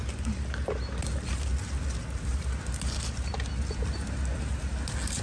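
Leaves rustling and stems snapping as small red chili peppers are picked by hand from the plants. A few scattered sharp clicks sit over a low steady rumble.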